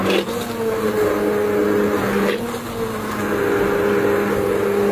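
Hand-held immersion blender running steadily as it purées a thick sauce, a motor hum with a whirring hiss. Its pitch shifts slightly a couple of times as the load changes.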